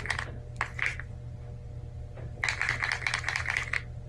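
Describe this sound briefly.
Paint being stirred in a plastic cup.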